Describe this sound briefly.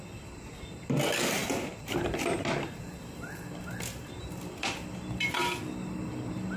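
Metal spade scooping a gritty potting mix of sand, garden soil and organic fertiliser and tipping it into a pot, filling it for planting.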